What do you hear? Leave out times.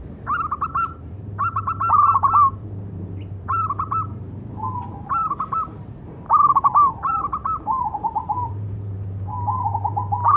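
Zebra dove (perkutut) cooing.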